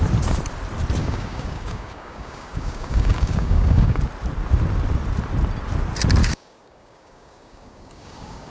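Wind gusting across the microphone, a deep rumbling buffet that swells and eases, stops abruptly about two-thirds of the way through. After that, only a quiet background with a few faint footsteps.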